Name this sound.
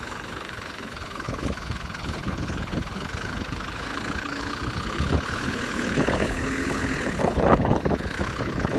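backhoe loader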